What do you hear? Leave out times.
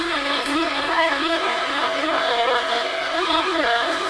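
Milling machine running steadily, a constant mechanical hum made of several steady pitches.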